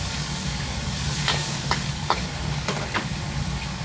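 Red sauce simmering around a whole fish in a pan, sizzling and bubbling with a steady hiss over a low steady hum. A handful of sharp clicks or pops come in quick succession in the middle.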